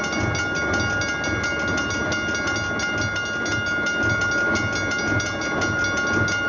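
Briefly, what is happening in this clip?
Italian railway level-crossing warning bell ringing continuously at one unchanging pitch with the barriers down, signalling that a train is approaching.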